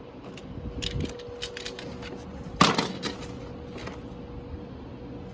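Rolson self-adjusting wire stripper clicking lightly as it is set on a thin wire, then snapping shut with one sharp clack about two and a half seconds in as it strips the insulation. A faint steady hum underneath.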